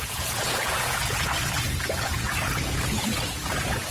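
Wind buffeting the microphone as a steady low rumble, with a faint hiss of open water.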